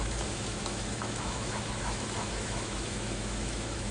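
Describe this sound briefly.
Finely chopped aromatics frying in oil in a wok: a steady, even sizzle.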